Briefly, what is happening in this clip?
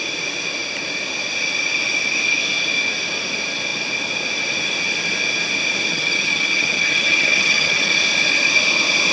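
Aircraft engine running steadily with a high, even whine over a rushing noise, holding one pitch without rising or falling.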